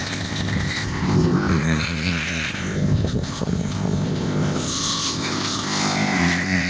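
Dirt-bike engines racing on a dirt track, revving up and down in pitch as the riders work the throttle and shift gears. The loudest stretch comes near the end as bikes pass close by.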